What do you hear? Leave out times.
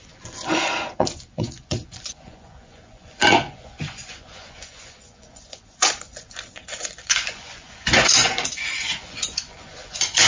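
Wooden spatula scraping and knocking against a nonstick frying pan as cooked ketchup rice is pushed out onto a plate, with scattered clatters of the pan.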